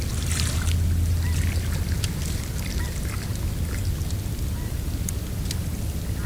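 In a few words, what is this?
waterfowl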